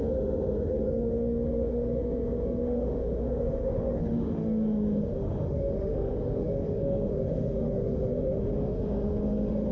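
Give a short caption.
Sport motorcycle engine running at steady cruising revs under the rider, over loud wind rush on the microphone.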